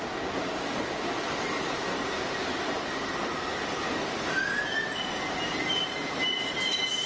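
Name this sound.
subway train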